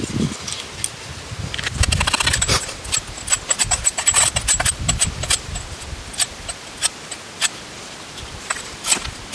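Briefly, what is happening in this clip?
Knife working dry wood.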